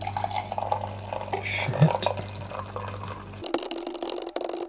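Water poured from a stainless steel kettle into a ceramic mug, splashing and filling. About three and a half seconds in, it cuts to a different sound: a steady tone with rapid clicking.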